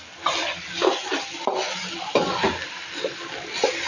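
Flat spatula scraping and stirring whole brinjals and spice powders in oil in a steel pan, in irregular strokes, over a light frying sizzle.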